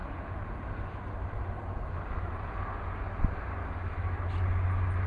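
Steady low rumble of distant road traffic, with one short dull thump about three seconds in.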